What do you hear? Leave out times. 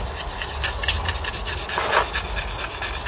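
Sanding block rubbed by hand over the wet, painted boat hull: quiet, irregular scratchy strokes.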